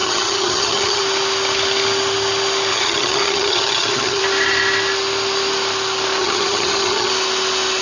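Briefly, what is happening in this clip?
Corded electric drill spinning an abrasive wheel on a long shaft through a Pontiac 400 block's camshaft tunnel, grinding a chamfer on the edge of a cam bearing bore.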